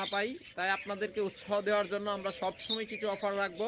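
Rosy-faced lovebirds giving a few short, high chirps and squawks over a man talking.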